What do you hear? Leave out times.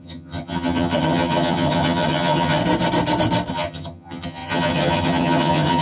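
Hand files rasping in rapid back-and-forth strokes on the rusted steel of a can opener clamped in a vise, taking off rust.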